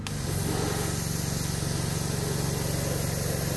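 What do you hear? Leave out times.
Pressure washer lance spraying a jet of water onto metal road signs.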